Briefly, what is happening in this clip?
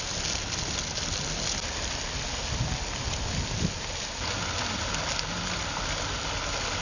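Fountain jets splashing down into the basin: a steady rush of falling water.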